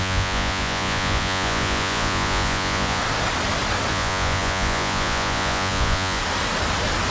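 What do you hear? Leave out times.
Steady rush of fountain water falling and splashing down a cascade, with an uneven low rumble underneath.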